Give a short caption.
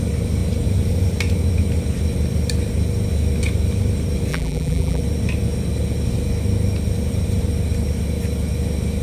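Hard plastic toy trucks being handled and moved about.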